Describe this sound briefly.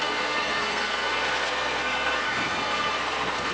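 Tractor-drawn cabbage harvester running in the field.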